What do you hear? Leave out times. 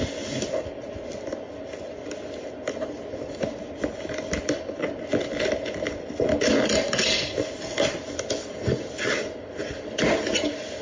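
Cardboard retail box of a Remington iLight IPL hair-removal device being handled and turned over by hand: irregular rubbing and scraping of cardboard with scattered sharp knocks and taps.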